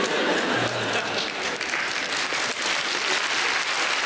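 Audience applauding: many hands clapping in a steady patter.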